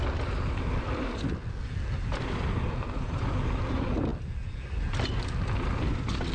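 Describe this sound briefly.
Wind rushing over the microphone as a GT Fury downhill mountain bike runs fast down a dirt jump trail. The tyres roll on packed dirt and gravel, and the bike rattles, with sharper knocks over bumps and landings.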